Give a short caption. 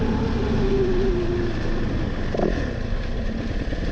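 2024 Yamaha WR450F's 450 cc single-cylinder four-stroke engine running under way, its note rising and falling with the throttle.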